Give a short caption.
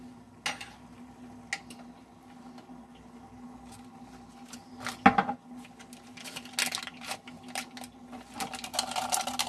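Kitchen handling sounds: ramen seasoning packets crinkling as they are handled and emptied into a glass saucepan, with scattered clicks and knocks of things set down on the countertop. There are two louder rustling stretches and a dull thud, over a steady low hum.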